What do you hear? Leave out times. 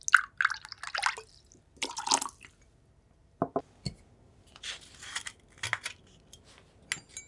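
Liquid poured in short measures from a steel jigger into a cocktail shaker, several brief pours and splashes with sharp metal clinks of the jigger and tins between them.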